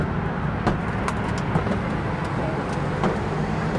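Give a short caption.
Steady road traffic hum, with scattered sharp knocks and clanks from boots and the sign panel on a corrugated metal awning.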